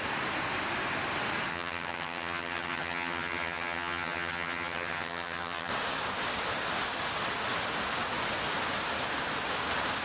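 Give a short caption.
Flash-flood water rushing down a street in a churning torrent: a steady, unbroken noise of fast-moving water.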